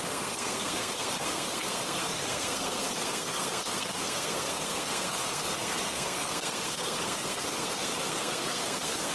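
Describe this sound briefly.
Steady rain falling, an even hiss of drops with no thunder.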